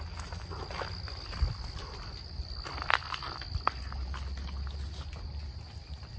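Insects trilling steadily on one high pitch, over footsteps and the brushing of leaves along a woodland trail. A low rumble runs underneath, and a sharp click comes a little past the middle.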